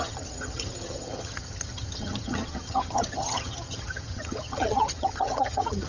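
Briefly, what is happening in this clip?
A mixed flock of chickens and ducks clucking and calling faintly, in short scattered calls, as they feed.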